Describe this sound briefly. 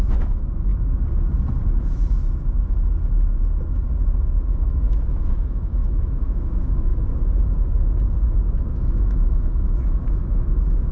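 Steady low road rumble of a car driving, with no change in engine speed.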